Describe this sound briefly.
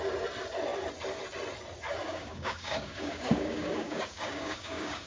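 Water spraying onto a dirty chicken-coop tray as it is rinsed.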